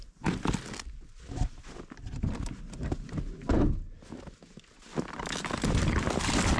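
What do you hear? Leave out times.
Camping gear being loaded into a folding wagon in the snow: a few sharp thunks as items go in.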